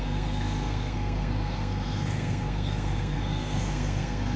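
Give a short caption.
Small microwave-oven turntable synchronous motor and its gearbox being turned by a hand crank as a generator.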